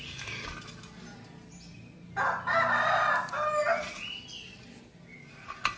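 A rooster crows once, starting about two seconds in and lasting over a second. Two sharp clicks follow near the end.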